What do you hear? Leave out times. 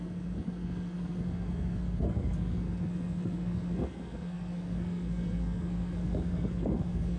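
Boat motor running at a steady pitch as the boat cruises.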